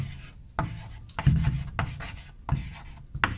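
Chalk writing on a chalkboard: about half a dozen short, scratchy strokes with brief gaps between them.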